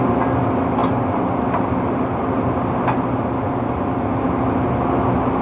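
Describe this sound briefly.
Steady drone of drilling rig machinery on the rig floor: a continuous hum at one constant pitch.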